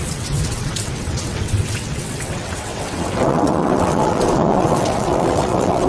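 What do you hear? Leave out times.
Steady rain falling on a hard wet surface, with scattered drop ticks, under rolling thunder.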